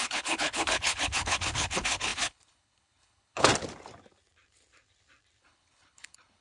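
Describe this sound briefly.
Dry firewood being handled on a canvas tarp: a couple of sharp clicks.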